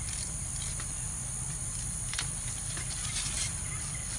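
Zinnia stems being handled and cut: faint rustling and one sharp snip about halfway through, over a steady high hiss and a low hum.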